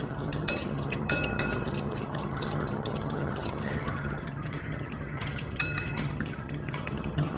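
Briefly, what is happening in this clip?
Metal fork clinking and scraping against a glass mixing bowl in quick irregular strokes while beating ghee with baking soda until fluffy.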